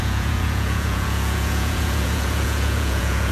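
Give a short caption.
Tuk-tuk under way, heard from inside its open passenger cabin: the engine runs steadily under a loud, even rush of wind and road noise with a heavy low rumble.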